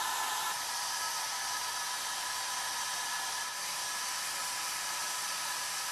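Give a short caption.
Salonia Smooth Shine hair dryer running on its hot, strong setting: a steady rush of air with a high motor whine. Its tone shifts slightly at a few points.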